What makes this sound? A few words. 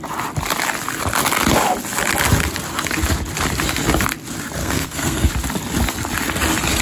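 plastic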